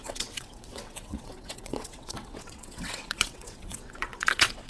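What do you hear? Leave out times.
Raj kachori being eaten by several people at once: the crisp fried shells crack and crunch in many irregular bites, mixed with close-up chewing.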